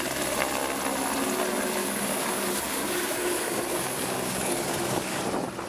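Helicopter taking off and flying close past, its rotor and engine running loud and steady, easing off slightly near the end as it moves away.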